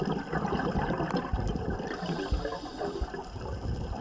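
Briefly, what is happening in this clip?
Scuba diver breathing through a regulator underwater: steady bubbling and rushing of exhaust bubbles.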